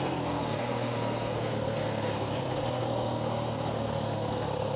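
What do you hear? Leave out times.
Single-cylinder Honda CG pushrod engine of a motorcycle running steadily, ridden flat out, with wind and road noise over it. The engine is down on power, which the rider notices on hills, after a rebuild and valve-clearance adjustment.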